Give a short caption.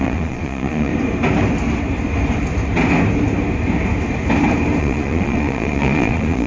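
JR West 221 series electric train running at speed, heard from inside the car: a steady rumble of wheels and running gear.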